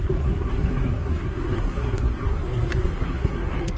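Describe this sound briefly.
Wind rushing over the microphone and tyre noise while riding a mountain bike, with a steady hum underneath.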